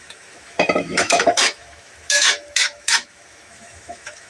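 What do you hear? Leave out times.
Metal cooking utensil clinking and scraping against an aluminium wok while stirring potatoes and carrots into chicken wings. The clinks come in three quick runs.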